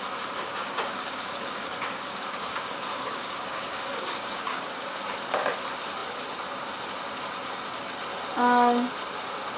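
Chicken drumsticks sizzling steadily in hot oil in an electric cooker pan, with a few light clicks and a brief voice sound about eight and a half seconds in.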